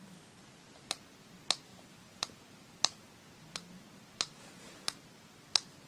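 Rubber-capped rocker switches on a Remtron Boarbot handheld remote clicking as they are pressed one after another, about ten sharp clicks at a steady pace of roughly three every two seconds. The switches are being tested after their tarnished contacts were cleaned, and the remote is working normally.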